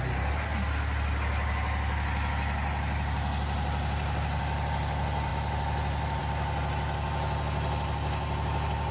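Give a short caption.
International UD-236 diesel engine idling steadily.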